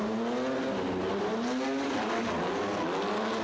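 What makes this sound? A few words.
car engine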